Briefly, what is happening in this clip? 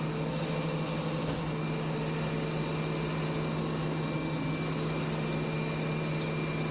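Circular sawmill running with a steady hum, its large blade cutting boards off a black locust log.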